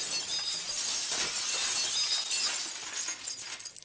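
A glass panel shattering under a falling man, with a dense shower of shards tinkling and scattering down that thins out near the end.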